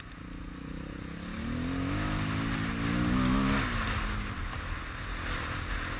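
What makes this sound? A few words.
dirt bike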